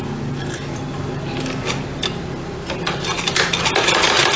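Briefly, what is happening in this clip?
Black, gold-decorated vintage sewing machine stitching a contrast strip onto cotton fabric.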